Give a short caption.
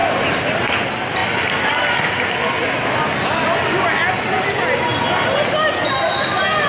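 Basketballs bouncing on a hardwood court in a large echoing hall, with short high sneaker squeaks now and then over a steady babble of players' and spectators' voices.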